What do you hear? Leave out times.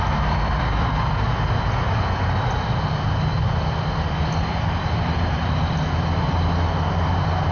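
Steady low drone of a distant engine, with a faint steady high-pitched whine above it.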